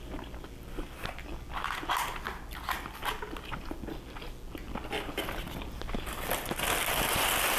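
Close-miked chewing and crunching of salad with small handling clicks, then a plastic bag rustling for about two seconds near the end, the loudest sound here.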